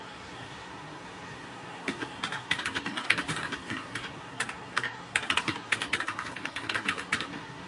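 Typing on a compact mechanical keyboard: a fast, uneven run of key clicks that starts about one and a half seconds in and stops shortly before the end, over a faint steady hum.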